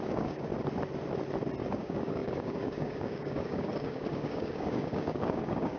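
Motorcycle engine running at a steady cruise, heard from the bike itself, mixed with heavy wind rush on the microphone.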